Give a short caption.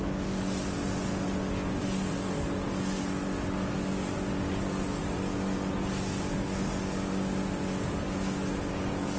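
A 200 HP Mercury outboard running steadily at speed with the boat on plane, its drone under a constant hiss of water and spray off the hull.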